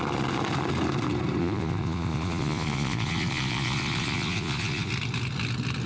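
Swapped-in 6.0-litre V8 from a 2013 truck, in a lowered custom pickup, idling steadily through its side-exit exhaust just after starting up.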